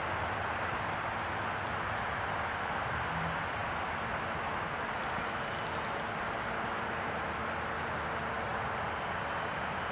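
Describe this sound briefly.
Crickets chirping steadily in a thin high trill over a soft, even outdoor hiss.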